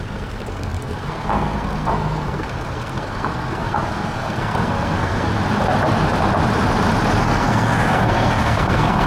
taormina, piazza duomo - fountain, morning
in the morning
Taormina ME, Italy